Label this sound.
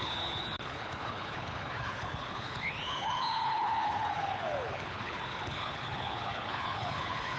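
volleyball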